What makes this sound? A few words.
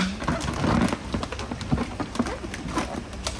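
water splashing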